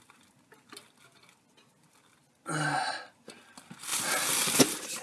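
Mini bicycle hand pump working on an inner tube's valve: air hissing and rubbing, loudest in the second half, with a sharp click near the end. A short low grunt from the man comes about halfway through.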